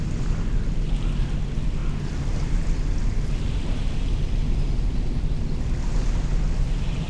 Am Molenkopf, Köln, Deutschland - ship upstream
heavy ship going slowly upstream